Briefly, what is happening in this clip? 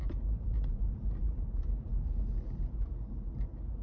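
Car driving at road speed, heard from inside the cabin: a steady low rumble of engine and tyre noise.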